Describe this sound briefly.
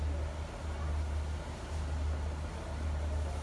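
Idling diesel engine of a train standing at the platform.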